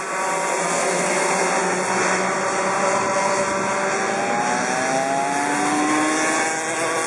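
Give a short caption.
Several two-stroke racing kart engines buzzing around a circuit, their pitch rising and falling as the karts accelerate out of the corners and lift off.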